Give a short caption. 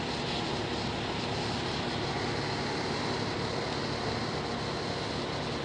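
A 14 SEER Guardian (Johnson Controls) microchannel air-conditioning condenser is running, and its outdoor fan blows a steady whoosh of air with a faint hum underneath. The unit is brand new and moving air well.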